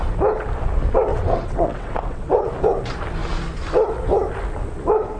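Guard dog barking nonstop, about two or three sharp barks a second: agitated territorial alarm barking at a stranger near its yard.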